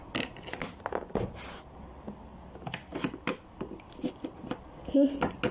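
Light, irregular clicks and taps of a small plastic Littlest Pet Shop figure being hopped and set down on a plastic-covered table, with handling rustle.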